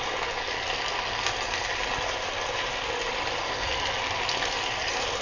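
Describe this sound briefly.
Batter-coated cauliflower florets deep-frying in hot oil: a steady sizzle with dense, fine crackling.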